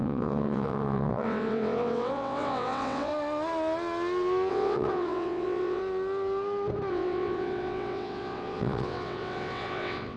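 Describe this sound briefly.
Zastava 750 hill-climb car with a Suzuki GSX-R 1000 inline-four motorcycle engine, revving high as it drives up through bends. The pitch rises under acceleration and drops at gear changes and lifts.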